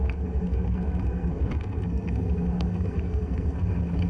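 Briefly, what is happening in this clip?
Honda motor scooter riding along a road, its engine running at a steady cruise under heavy wind rumble on the low-mounted microphone.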